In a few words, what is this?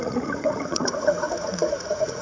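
scuba bubbles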